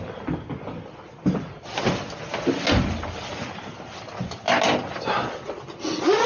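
Door and fittings of a tram driver's cab being handled: a sharp slam about two and a half seconds in, then two quick knocks close together about two seconds later, with smaller clunks between.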